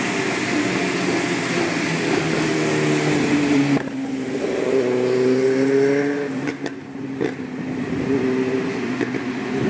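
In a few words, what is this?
metro train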